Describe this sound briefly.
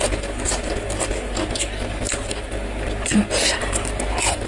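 Close-up eating sounds: a metal spoon clinking and scraping against a stone mortar bowl of fried tofu in broth, crackers being broken and crunched, and chewing, as a string of short sharp clicks and crackles over a steady low hum.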